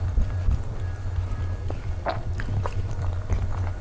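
Close-miked chewing and mouth sounds of a person eating rice and curry by hand, with soft wet clicks of fingers picking food from a steel plate, the sharpest about two seconds in. A low steady hum runs underneath.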